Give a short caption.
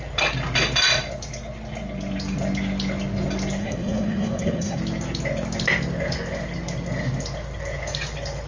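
Metal kitchenware clattering.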